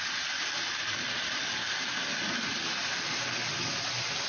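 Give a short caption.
Tomix N scale model trains running on the layout.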